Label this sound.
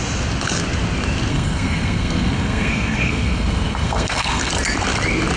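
fish splash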